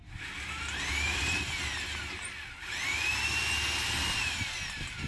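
Power drill run twice, each time spinning up in pitch, holding speed, then winding down.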